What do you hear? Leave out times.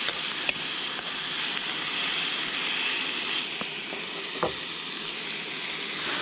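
Steak and diced vegetables sizzling in a skillet on a camp stove, a steady frying hiss with a few light clicks.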